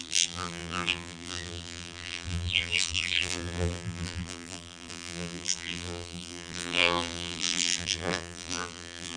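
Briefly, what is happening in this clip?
Pet budgies air bathing.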